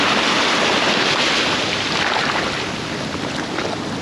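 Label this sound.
ocean waves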